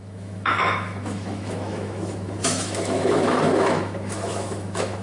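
Handling sounds from a kitchen drawer and a Blum foil and film dispenser: a pair of knocks a little before a second in, then a sharp click followed by about a second of scraping and rustling, and another click near the end. A steady low hum runs underneath.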